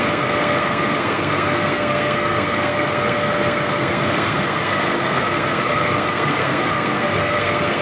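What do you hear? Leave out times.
Steel TMT bar rolling mill running, a loud, steady din of roll stands and roller tables with several constant whining tones over it, as a red-hot bar passes through the stands.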